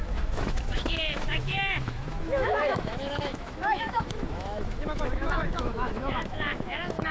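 Children's voices shouting and calling out in short, high-pitched cries across a football pitch during play, with a couple of sharp thuds of the ball being kicked.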